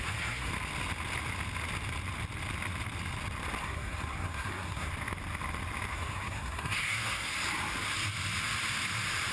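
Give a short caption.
Freefall wind rushing over a helmet camera's microphone during a wingsuit flight, a loud, steady rush.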